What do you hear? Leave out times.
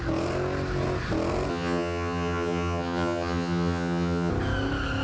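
Drift car's engine held at high revs, rising and falling, as its rear tyres spin and squeal in a smoky burnout.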